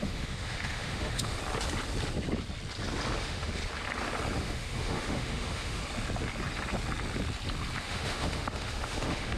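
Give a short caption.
Wind rushing over the camera microphone of a mountain bike riding a leaf-covered dirt trail. Tyre noise runs steadily underneath, with occasional short knocks from the bike over bumps.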